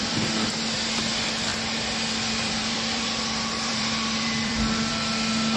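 Vertical hydraulic baler's electric motor and pump running steadily: a constant low hum over an even hiss. Plastic sheeting rustles near the end.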